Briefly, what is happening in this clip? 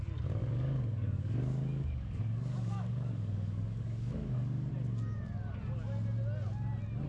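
Rock bouncer buggy's engine revving hard and unevenly, its pitch jumping up and down as it climbs a steep dirt hill.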